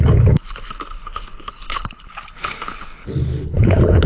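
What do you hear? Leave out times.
Scuba regulator exhaust underwater.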